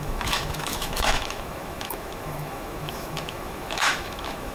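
A few small clicks and taps of things being handled on a workbench, the sharpest about four seconds in, over a faint low hum.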